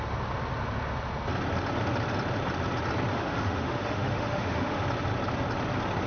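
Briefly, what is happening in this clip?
Steady low rumble of fire engines idling.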